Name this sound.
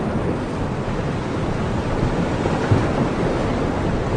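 waves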